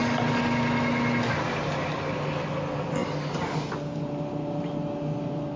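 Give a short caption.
Manual metal lathe running with its spindle and chuck turning steadily.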